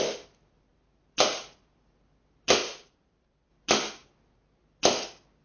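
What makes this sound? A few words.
air rifle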